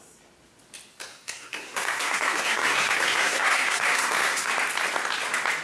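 Audience applauding: a few scattered claps at first, then full applause from about one and a half seconds in, dying away near the end.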